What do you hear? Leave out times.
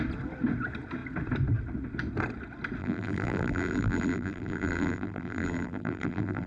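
Wind buffeting the microphone and water rushing along the hull of a Farr 280 racing sailboat under way. Scattered clicks and knocks come from deck gear and rigging as the crew handles the sails.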